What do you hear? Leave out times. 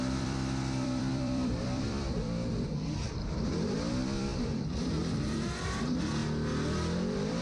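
Ford Mustang RTR drift car's V8 engine heard from inside the cabin, revving hard and constantly rising and falling in pitch under throttle through a drift run.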